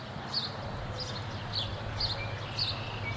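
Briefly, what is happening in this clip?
Freight train rolling past close by, its tank cars and hopper cars making a loud, steady rumble and rattle on the rails.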